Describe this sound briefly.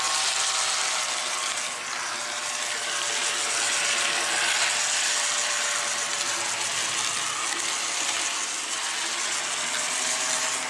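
Bowser ALCO C-636 model locomotive running, its motor and truck gears whirring and its wheels rolling on the track; the locomotive is new with little run time and is being checked for gear noise.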